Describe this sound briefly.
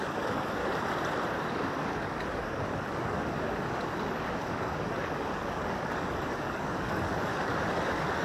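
Sea waves washing against a rocky shore.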